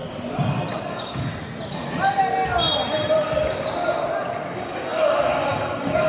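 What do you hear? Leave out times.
Basketball game in a large sports hall: a basketball bouncing on the hardwood court, a few brief high sneaker squeaks, and players and spectators calling out.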